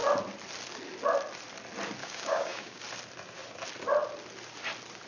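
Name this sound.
dog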